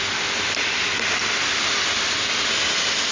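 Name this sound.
background noise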